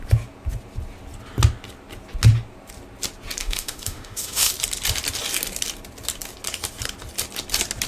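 A foil trading-card pack being torn open and its wrapper crinkled, then scattered crackles as the cards are drawn out. A few sharp knocks from handling the cards come first, the loudest about two and a half seconds in.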